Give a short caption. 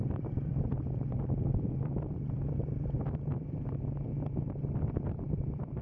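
Motorcycle engine running steadily at cruising speed, with wind buffeting the microphone.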